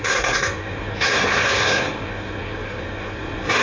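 A man laughing: a quick run of short bursts, then a drawn-out voiced sound about a second in, with another burst near the end, over a steady low hum.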